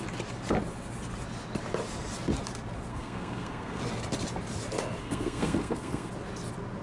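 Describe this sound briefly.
Packaging being handled while a soundbar is unpacked: styrofoam end blocks and the foam-wrapped bar knocking and scraping against a cardboard box.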